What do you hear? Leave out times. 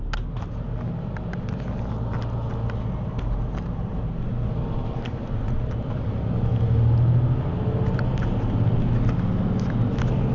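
Diesel engine of a Mercedes-Benz Citaro C2 city bus idling at a stop.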